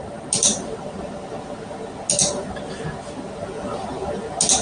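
Three computer mouse clicks about two seconds apart, each a quick double tick of press and release, over near silence.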